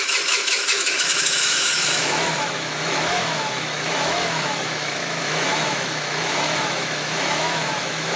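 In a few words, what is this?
scooter engine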